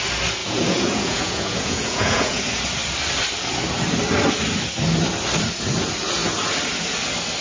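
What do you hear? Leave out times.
Carpet-cleaning hot-water extraction wand hissing steadily as its vacuum sucks spray water back out of the carpet.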